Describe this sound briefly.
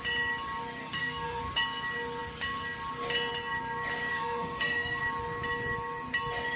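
Steam locomotive with steam up, hissing with a steady multi-tone whine and faint regular ticking while it is slowly turned on a turntable.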